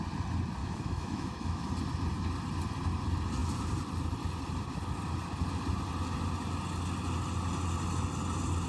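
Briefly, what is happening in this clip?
Kubota DC-95 combine harvester working through ripe rice, its diesel engine and threshing machinery running at a steady, constant low hum.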